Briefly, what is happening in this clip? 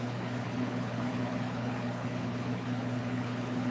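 Steady low mechanical hum with an even hiss from restaurant kitchen machinery, holding one unchanging pitch.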